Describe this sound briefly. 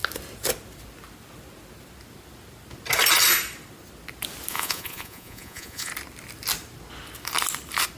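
Slime being stretched, pulled apart and squished by hand, giving irregular crackling, popping clicks and short tearing sounds.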